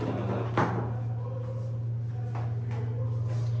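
A few sharp knocks and clunks from belongings being handled, the loudest about a second in and a fainter one later, over a steady low hum.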